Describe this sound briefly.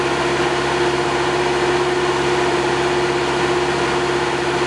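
Marsh Master MM-2's engine running steadily, powering the hydraulic anchor installer as it drives an anchor rod into the ground.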